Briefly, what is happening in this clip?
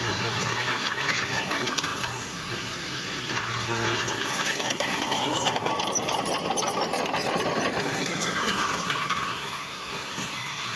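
Komatsu D31PX bulldozer's diesel engine running steadily under working load, with its level easing off briefly a few times.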